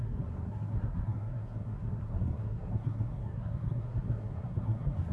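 Steady low rumble of road and wind noise from a 2016 BMW X5 M towing a travel trailer at highway speed, picked up by a camera mounted on the outside of the SUV.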